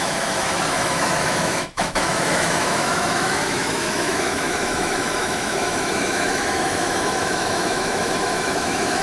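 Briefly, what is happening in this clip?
Handheld torch on a MAP-Pro propylene gas cylinder, burning with a steady hiss as it heats the crankcase to free the main shaft.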